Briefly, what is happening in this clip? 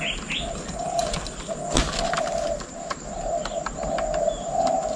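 Doves cooing in low phrases repeated over and over, with bursts of wing flapping as birds take off and land.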